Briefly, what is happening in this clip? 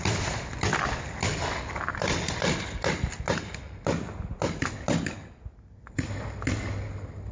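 Paintball markers firing across the field: irregular sharp pops, some in quick runs.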